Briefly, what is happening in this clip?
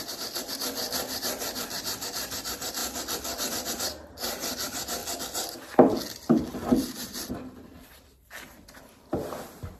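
Hand wire brush scrubbing the knobbed wooden handle of a walking stick in fast back-and-forth strokes, taking off dirt and grime before sanding. The scrubbing stops briefly a few times.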